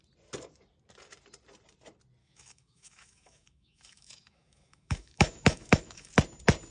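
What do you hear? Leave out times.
Hammer nailing under a lifted asphalt roof shingle.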